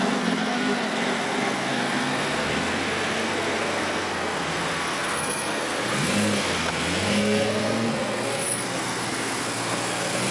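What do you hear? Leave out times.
Sports cars, among them a Porsche 911 GT3, a BMW M3 and a McLaren MP4-12C, driving past one after another with loud exhausts, engines revving up and down as they pull away.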